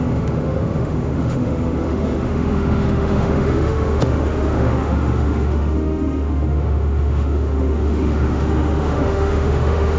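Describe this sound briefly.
Heavy diesel farm machinery running steadily with a deep, even hum.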